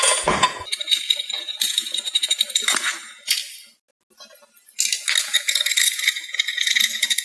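Bolts, washers and hand tools clinking and rattling against a metal wall bracket as a bolt, lock washer and washer are fitted. A burst of clatter comes at the start, and a run of rapid metallic clicks fills the last few seconds.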